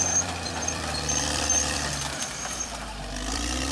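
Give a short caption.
Caterpillar D6R bulldozer's diesel engine working under load as the dozer pushes through brush, its note rising and falling several times.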